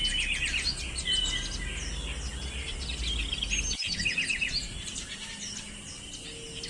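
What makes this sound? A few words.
birds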